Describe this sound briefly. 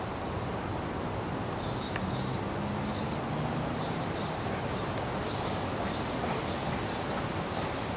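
Outdoor ambience with a steady background hiss and small birds chirping in short, high bursts throughout; three faint clicks stand out briefly.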